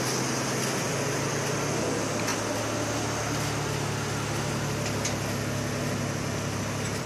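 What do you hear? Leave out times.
1956 Chevrolet pickup's engine running steadily on its first run.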